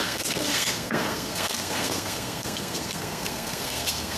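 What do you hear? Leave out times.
Handling noise of gloved hands moving a fuel hose and flex fuel sensor around the engine bay.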